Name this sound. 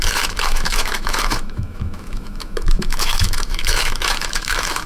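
foil wrapper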